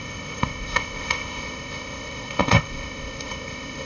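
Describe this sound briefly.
A few faint clicks of a computer keyboard and mouse.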